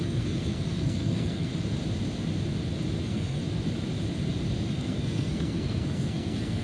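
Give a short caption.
Steady low rumble inside the cabin of a Boeing 777-300ER on final approach: engine and airflow noise heard from a window seat over the wing, flaps extended.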